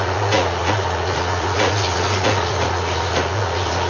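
Water running from a kitchen tap as tenderstem broccoli is washed, with a few light knocks and a steady low hum underneath.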